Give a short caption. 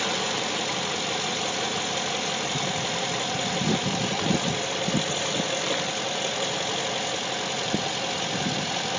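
Land Rover Discovery II engine running with the power steering pump's growl and whine, while the serpentine belt tensioner is worked with a breaker bar to test whether the noise comes from the pump.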